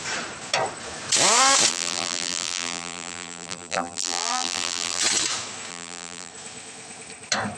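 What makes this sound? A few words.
impact wrench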